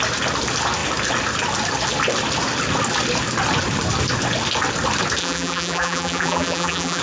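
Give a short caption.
Rain falling steadily in a thunderstorm: an even hiss full of fine drop ticks.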